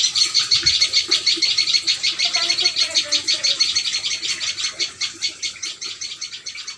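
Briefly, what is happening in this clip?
Small birds chirping rapidly and without a break in high, thin notes.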